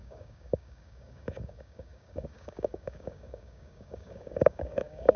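Scattered knocks, taps and rubbing on a phone's microphone as the phone is handled and its camera is flipped. The knocks get busier and louder near the end.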